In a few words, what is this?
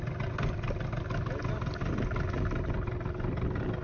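outboard motor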